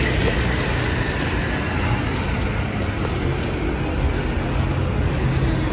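Road traffic on a busy street: a steady rumble of passing vehicles. It cuts off suddenly near the end, leaving near silence.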